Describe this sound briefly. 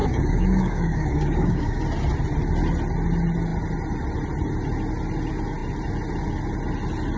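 Truck engine running steadily under load to drive the hydraulics of a truck-mounted tree spade as its blades work around a tree.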